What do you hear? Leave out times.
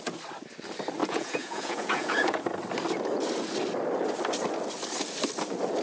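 Plastic summer toboggan sled running down a trough-style track: a continuous rolling rumble with scattered knocks and clatters as the sled bumps along the channel.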